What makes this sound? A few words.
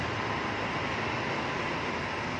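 truck cab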